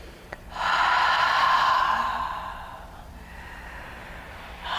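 A person's long, audible breaths close to the microphone during a held yoga forward fold: two breaths of about two seconds each, the second starting near the end.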